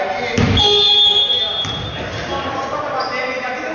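Sounds of a basketball game in a large, echoing gym: a ball thumps on the hardwood about half a second in. Then a referee's whistle sounds as a steady high tone for about a second and a half, with players' voices around it.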